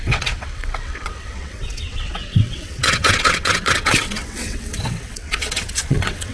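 Camera shutters firing in rapid burst-mode clicks, the densest bursts about three to four seconds in and another shorter burst near the end.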